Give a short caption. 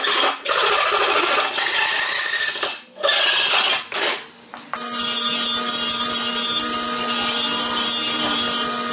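A fine-toothed Japanese pull saw cuts into wood in several rasping strokes.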